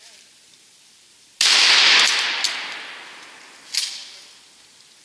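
A single gunshot about one and a half seconds in, its echo dying away over about two seconds, followed by a second short, sharp crack a couple of seconds later.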